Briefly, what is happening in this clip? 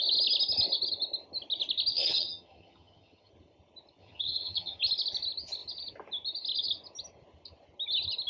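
A brood of baby chicks peeping.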